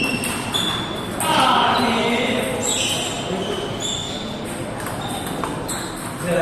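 Table tennis balls clicking irregularly off tables and bats, short high ticks with a brief ring, from several tables at once, over people talking.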